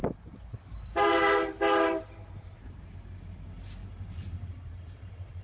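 Diesel freight locomotive's air horn sounding two short blasts, one right after the other, about a second in. The train then rumbles steadily past.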